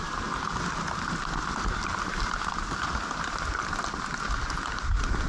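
Wind rumbling unevenly on an action camera's microphone, over a soft hiss scattered with many small ticks.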